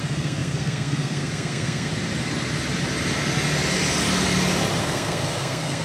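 Steady low hum of a running engine with road traffic noise, swelling a little between about three and five seconds in.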